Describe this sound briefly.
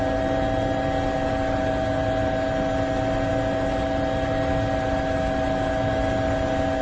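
DJI Phantom quadcopter's motors and propellers whining steadily, heard from the camera on the drone itself: a constant buzz of several tones that waver only slightly in pitch.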